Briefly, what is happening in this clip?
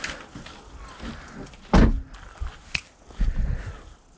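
Handling noises: a run of knocks, clatters and rattles.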